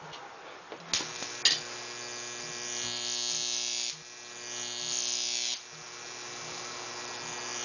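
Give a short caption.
Electric arc across the copper wires of a homemade Jacob's ladder fed by a neon sign transformer.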